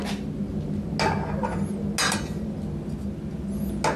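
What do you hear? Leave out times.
Irregular metallic clinks and knocks of a circular saw blade and arbor hardware being fitted onto a 1954 Shopsmith Mark V's spindle and tightened with a wrench.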